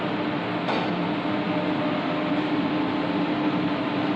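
Steady machine hum over an even hiss, with one short click about a second in.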